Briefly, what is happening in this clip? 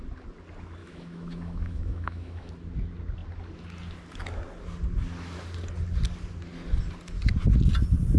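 Bass Pro Shops Micro Lite Elite spinning reel cranked to retrieve a lure, a steady low whirr.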